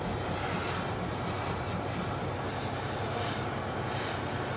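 Steady drone of a diesel locomotive idling close by, with an even hiss over it.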